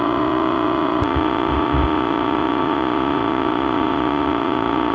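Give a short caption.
Audio feedback: several steady tones ringing together as one continuous sustained sound.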